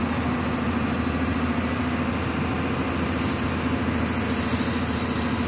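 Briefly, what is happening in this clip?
Hyundai hydraulic excavator's diesel engine running steadily, a constant low drone with a steady humming tone.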